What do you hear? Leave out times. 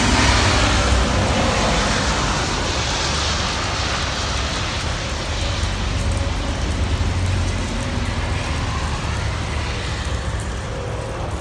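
Vehicles passing on a wet road over a steady hiss of rain.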